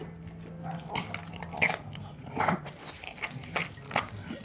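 Small dog eating dry kibble from a bowl: irregular crunching bites, about two or three a second, over a steady low hum.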